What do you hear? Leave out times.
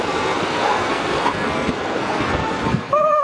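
Small waves breaking and washing up a sandy beach, a steady rush of surf with wind buffeting the microphone.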